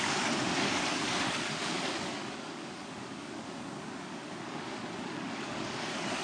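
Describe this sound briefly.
Small waves breaking and washing up a sandy beach.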